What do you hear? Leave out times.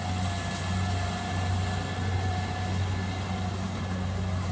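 A Kubota DC70 rice combine harvester running hard while cutting rice: a steady, loud engine drone with a fainter whine from the machinery above it.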